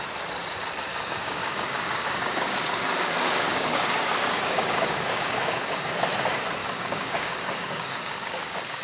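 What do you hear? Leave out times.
2012 Volkswagen Passat's 1.8-litre TSI inline-four idling steadily.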